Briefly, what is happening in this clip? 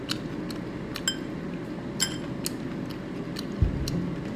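Metal chopsticks clicking and clinking against a ceramic bowl of cubed radish kimchi, with chewing; irregular sharp clicks, a few of them ringing briefly, and some dull knocks.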